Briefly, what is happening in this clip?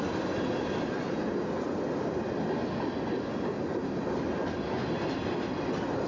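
Freight cars of a CN manifest train rolling past at close range, tank cars among them: a loud, steady rumble and clatter of steel wheels on the rails that carries on without a break.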